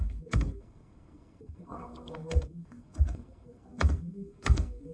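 Computer keyboard keys pressed one at a time, about seven sharp taps and clicks at irregular spacing.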